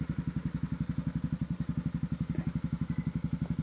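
Honda CB Twister motorcycle's single-cylinder engine running at a steady low speed, a rapid, even putter of about thirteen pulses a second, with a couple of faint small clicks.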